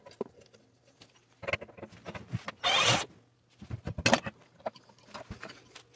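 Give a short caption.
Hands working around a mini fridge's compressor and wiring: scattered clicks, knocks and scrapes with rustling between them, over a faint steady hum.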